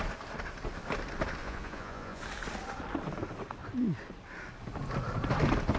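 Santa Cruz Bullit electric mountain bike riding a rough dirt trail: irregular knocks and rattles over steady tyre noise, with a short falling tone about two-thirds through.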